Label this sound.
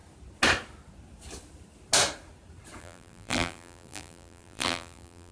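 hand slap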